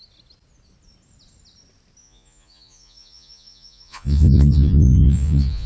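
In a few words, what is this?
birds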